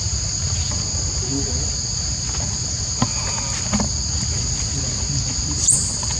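A steady high-pitched insect chorus with a low background rumble, and a short sharp rising squeak about five and a half seconds in.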